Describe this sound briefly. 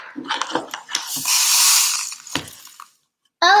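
Small plastic toy pieces being handled: a few light clicks.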